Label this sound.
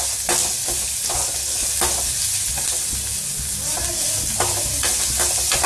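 frying food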